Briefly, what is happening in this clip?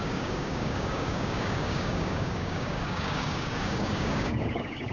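Ocean surf.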